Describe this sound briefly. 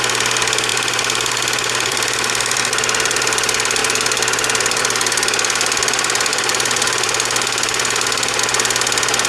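An 8mm film projector running: the steady whir of its motor and film mechanism, unchanged throughout.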